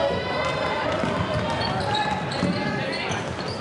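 Live gym sound of a basketball game: sneakers squeaking on the hardwood court, the ball bouncing and the crowd's voices in the hall.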